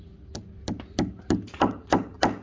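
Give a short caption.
Rubber mallet tapping a plug down into a screw hole in a timber rail. A few light taps come first.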